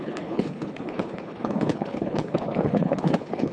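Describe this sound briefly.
Fireworks display.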